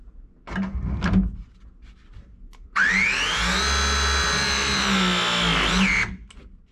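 Milwaukee M18 battery press tool running a press cycle on a copper ProPress fitting. A few short knocks of handling come first; then, about three seconds in, the motor winds up in pitch, runs steadily for about three seconds with a brief rise near the end, and stops as the press completes.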